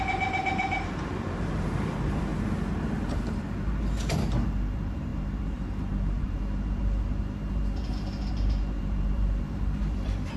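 Aboard an MRT train: a rapid pulsing warning beep for about a second, then a single sharp thud about three and a half seconds in, over the train's steady low hum. This fits the doors-closing warning and the doors slamming shut. A short chime of descending notes begins right at the end.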